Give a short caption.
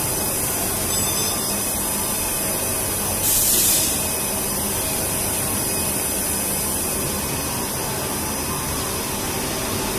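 Blown-film extrusion line running, a steady loud hiss of moving air.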